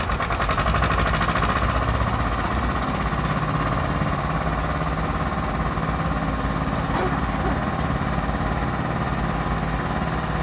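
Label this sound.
engine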